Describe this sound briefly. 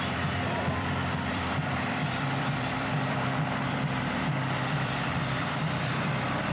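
Car engine held at high, steady revs during a burnout, the rear tyres spinning against the pavement and smoking.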